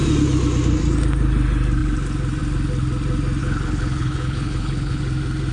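Suzuki 150 hp four-stroke outboard motor running just after a restart, at a slightly higher idle that settles to a steady idle a little over one and a half seconds in.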